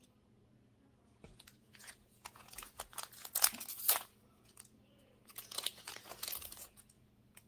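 Foil Pokémon card booster pack wrapper being torn open and crinkled by hand, in two spells of crackling, the louder one about two and a half to three and a half seconds in.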